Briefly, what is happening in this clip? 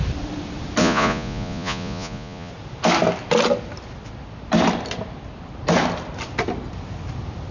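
Golf iron smashing a small RCA surround-sound speaker cabinet.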